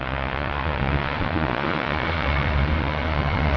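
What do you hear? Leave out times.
Boeing 747-400's four turbofan engines at takeoff thrust during the takeoff roll and lift-off: a steady jet roar growing louder.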